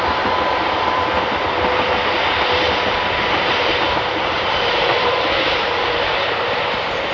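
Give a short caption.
Rhaetian Railway electric locomotive and red passenger coaches on the metre-gauge Albula line.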